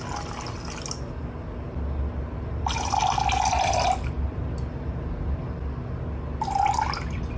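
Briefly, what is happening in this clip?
Liquids poured into a glass measuring jug in three separate pours.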